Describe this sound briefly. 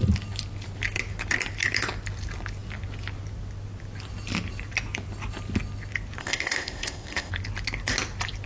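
A cat chewing dry kibble.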